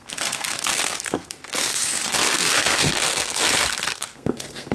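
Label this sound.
plastic bag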